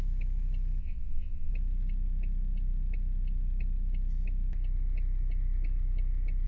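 Car's turn-signal indicator clicking steadily, about three clicks a second, over the low rumble of the engine and tyres heard inside the cabin while pulling out onto the highway.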